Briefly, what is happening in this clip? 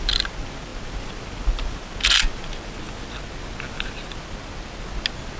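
Scattered sharp clicks and snaps from handling a Harrington & Richardson Pardner 12-gauge single-shot break-action shotgun.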